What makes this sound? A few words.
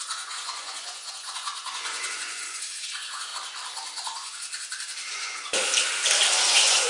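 toothbrush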